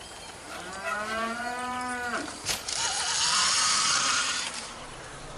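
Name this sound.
cow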